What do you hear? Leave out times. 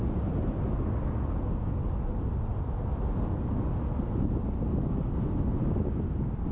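Steady low rumble of a car on the move: road and wind noise with no distinct events.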